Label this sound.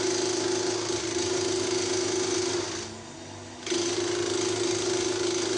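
leaf cutting machine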